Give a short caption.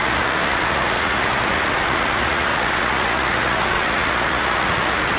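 Model aircraft's OS 49-PI Wankel rotary engine running at flying speed, heard through an onboard camera mic together with wind rush: a loud, steady, distorted noise with a faint steady engine note.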